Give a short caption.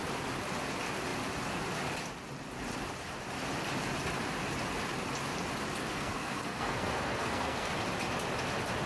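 Hail and rain hitting a carport roof in a severe thunderstorm: a dense, steady hiss of impacts that eases briefly a few times.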